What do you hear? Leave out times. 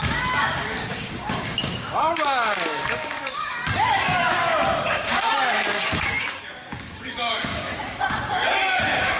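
Live basketball game sound in a gymnasium: a ball dribbling on the hardwood floor amid indistinct spectator and player voices.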